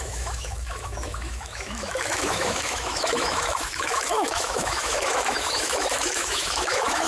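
Pond water sloshing and splashing as a person wades through it, with a hooked fish thrashing at the surface; the splashing picks up about one and a half seconds in and stays busy and irregular.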